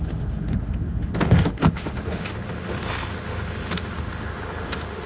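Steady low rumble inside a car cabin, with two sharp knocks close together about one and a half seconds in.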